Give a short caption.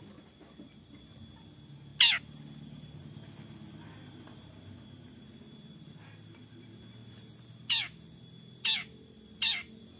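Long-tailed shrike (cendet) giving its harsh 'toet toet' call, short sharp notes that each drop steeply in pitch.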